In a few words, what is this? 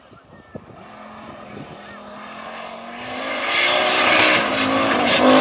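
rally car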